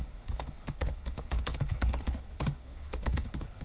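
Typing on a computer keyboard: an irregular run of key clicks, several a second, some strokes louder than others.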